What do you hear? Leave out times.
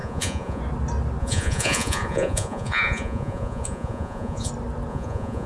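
Vodka pouring in a thin stream from a glass bottle into a stainless steel jigger, faint.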